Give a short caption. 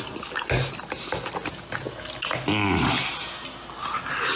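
A person eating spaghetti: chewing and slurping noodles off a fork.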